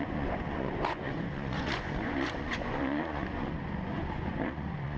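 On-board sound of a Kawasaki KX450F 450cc four-stroke single-cylinder motocross engine racing. The throttle is chopped just after the start, then the revs climb and fall as the rider works the throttle over the dirt track. A few sharp knocks come from the bike between about one and three seconds in.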